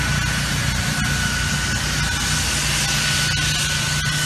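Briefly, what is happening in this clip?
Golf-course maintenance machinery: a utility vehicle towing a trailer-mounted debris blower, a steady rush of noise with a thin high whine that slowly fades.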